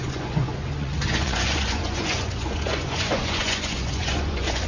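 Crinkling of a thin plastic snack-cake wrapper being handled as the cake is eaten from it: irregular crackles starting about a second in, over a faint steady low hum.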